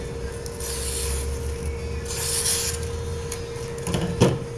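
Knife blade slicing through a sheet of paper in a sharpness test: two hissing cuts about a second apart, the second louder, then a sharp tap near the end.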